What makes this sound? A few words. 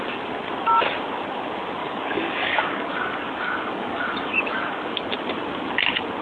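phone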